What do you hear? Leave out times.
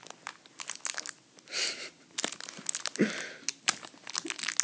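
Foil wrapper of a Pokémon card booster pack being torn open and crinkled by hand.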